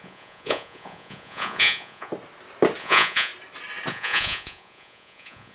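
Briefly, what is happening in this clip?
Metal hand tools and a brass workpiece clinking and clanking against the drill press table in irregular short knocks, some ringing briefly.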